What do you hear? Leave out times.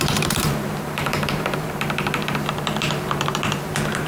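Typing test on a stock Yunzii Keynovo IF98 gasket-mounted mechanical keyboard: rapid clacking keystrokes in bursts with short pauses between them.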